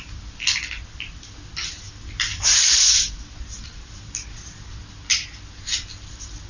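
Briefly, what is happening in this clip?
Scattered sharp clicks and scrapes of a tape measure being handled and worked on by hand.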